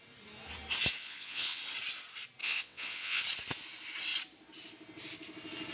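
Aerosol cleaner spraying in hissing bursts onto the scooter's CVT parts during cleaning, with rubbing between sprays. From about three and a half seconds in, an engine idling with an even pulse starts up.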